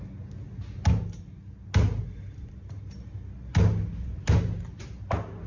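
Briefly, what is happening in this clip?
Butcher's knife working on a cutting board while a large narrow-barred mackerel is cut up.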